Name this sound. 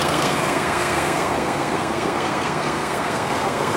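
jet airliner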